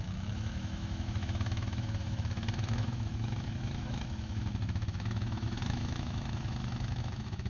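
Several ATV engines running at low revs, the nearest one's note rising and falling as it is throttled up a muddy slope.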